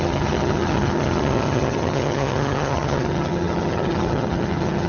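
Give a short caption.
Car engines pulling at full throttle side by side, the pitch climbing through each gear and dropping at the shifts, several times.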